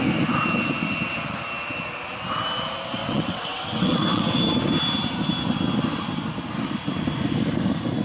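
Electric ducted fan of a Skymaster F-18 RC jet (120 mm, 880 kV) in flight overhead: a steady high whine whose pitch rises a little about two seconds in, over a gusty low rumble.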